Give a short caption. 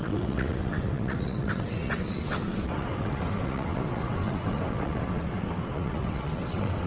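Outdoor ambience: a steady low hum with faint, scattered chirping.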